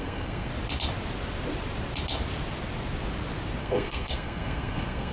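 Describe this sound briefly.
Computer mouse button clicking.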